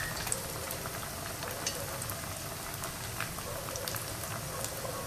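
Tapioca cubes deep-frying in hot oil in a cast-iron skillet: a faint, steady sizzle with scattered small pops and crackles, one sharper pop just after the start.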